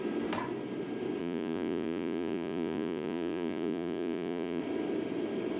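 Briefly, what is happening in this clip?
Hydraulic forging press running with a steady machine hum and roar while a red-hot steel bar is squeezed between its dies, with a few light metallic clinks of the steel and tooling.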